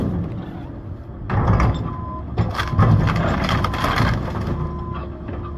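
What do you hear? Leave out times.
Excavator engine running steadily while the machine works.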